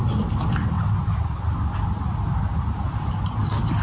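Cocker spaniel puppy chewing a small treat: faint, scattered crunching clicks over a low steady room hum.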